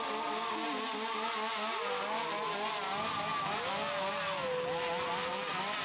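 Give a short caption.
Engines revving up and down over and over, more than one at a time, each gliding up to a held pitch and dropping back.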